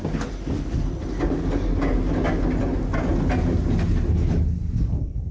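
Passenger lift closing its car doors and setting off downward: a steady low hum with regular clicks about twice a second, easing off near the end.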